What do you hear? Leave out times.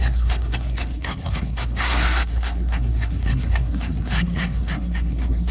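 Giant anteater lapping food off a rock with its long tongue.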